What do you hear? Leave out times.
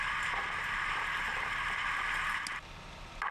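Steady mechanical noise from an Armstrong 33-W cable-tool drilling rig, played back from a video on a computer. It starts and cuts off abruptly as the playback skips ahead.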